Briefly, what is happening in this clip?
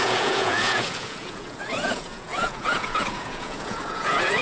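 Traxxas X-Maxx brushless electric RC monster truck driving through a muddy puddle: its motor whine rises and falls with the throttle over water splashing.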